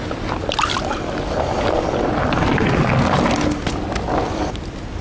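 Small water splashes and handling noises as a small pike is released back into the water, with a sharp click about half a second in.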